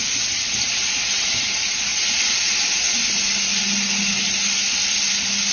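Marinated chicken pieces sizzling in hot oil in a nonstick pan, a steady high hiss. A faint low hum joins about two and a half seconds in.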